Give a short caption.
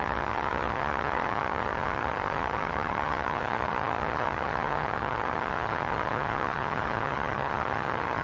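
Busy city street traffic: a steady wash of car engines and tyres on the road.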